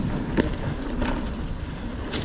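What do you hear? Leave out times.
Mountain bike being ridden over a dirt trail: a loud rumble of tyre noise and wind on the microphone, with a few sharp knocks and rattles from the bike.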